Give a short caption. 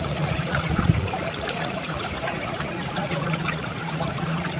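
Water of a small ditch flowing and trickling steadily.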